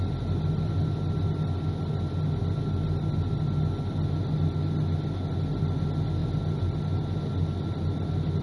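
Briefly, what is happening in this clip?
Steady, loud low mechanical drone of engines running at an aircraft de-icing stand, heard from inside a vehicle cab.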